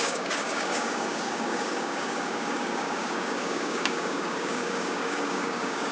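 Steady fan-like room hum with faint rubbing as a duster wipes a whiteboard, and one small click about three and a half seconds in.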